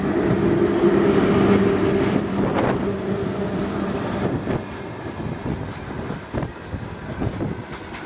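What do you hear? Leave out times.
VL10U electric locomotive hauling a freight train past at close range, with a steady hum and rail rumble.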